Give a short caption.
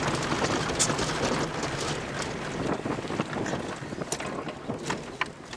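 Road and tyre noise inside a coasting Peugeot 306 whose engine has died, slowly fading as the car slows.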